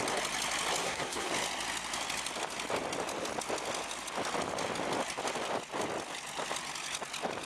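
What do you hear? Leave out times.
North American T-6 Texan's radial engine starting.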